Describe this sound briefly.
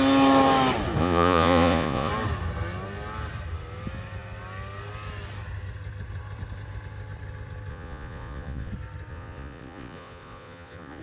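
Snowmobile engine revving hard several times as the sled accelerates across the snow, its pitch rising with each burst of throttle.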